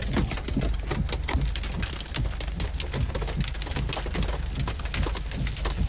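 Small ice pellets falling and ticking on a vehicle and the ground: a dense, irregular patter of sharp clicks over a low steady rumble.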